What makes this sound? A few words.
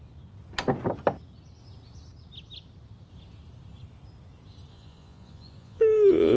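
yawn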